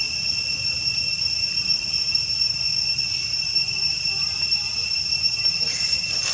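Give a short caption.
Steady, high-pitched drone of insects calling in chorus, holding unchanged throughout.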